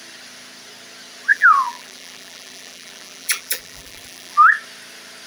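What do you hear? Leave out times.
Short whistled notes, each a quick slide in pitch.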